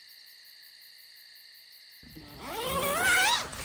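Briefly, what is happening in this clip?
Steady high-pitched chorus of insects, crickets or similar, with a fast pulsing trill.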